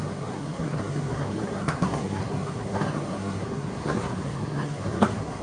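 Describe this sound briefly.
Indesit IDC8T3 condenser tumble dryer running: a steady motor and fan hum, with the load tumbling in the drum and giving irregular light clicks and knocks.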